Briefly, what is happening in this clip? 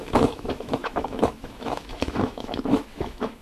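Biting into and chewing cannoli.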